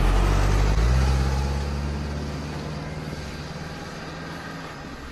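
A low, steady droning hum that shifts slightly about half a second in and then slowly fades away.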